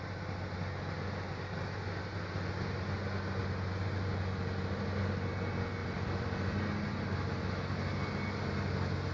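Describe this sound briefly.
Large tractor's diesel engine working steadily under load as it pulls a mounted plough through the soil and passes close by.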